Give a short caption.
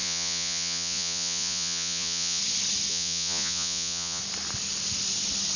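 Steady hiss of steam boiling off a hot raku-fired ceramic piece as it is lifted out of its quench water with tongs.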